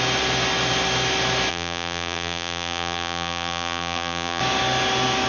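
Isuzu water tanker truck running its roof-mounted water cannon: a loud, steady drone of engine and pump with a low pulse about three times a second, under the rushing hiss of the water jet.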